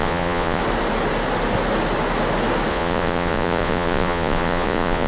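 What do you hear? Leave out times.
Steady rushing of a ship's wake, the propeller wash churning white water behind the stern.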